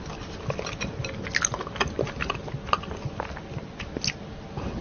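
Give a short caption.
Close-miked chewing of a mouthful of creamy pasta, with soft, irregular mouth clicks and smacks.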